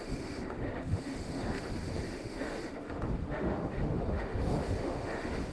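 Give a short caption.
Mountain bike rolling fast over a dirt trail: tyre rumble on the ground with continual rattling and clattering from the bike.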